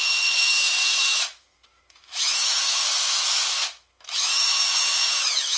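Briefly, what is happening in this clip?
Cordless drill spinning a bore brush on a rod inside an AR-15 bolt carrier to scrub out carbon. It runs in three bursts with short pauses between, its whine rising each time it spins up.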